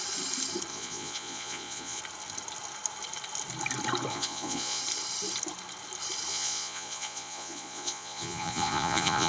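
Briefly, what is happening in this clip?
Scuba diver breathing through a regulator underwater: a hissing inhale.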